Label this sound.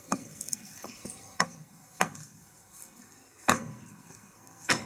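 hatchet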